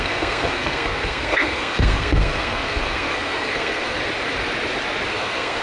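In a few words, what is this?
knock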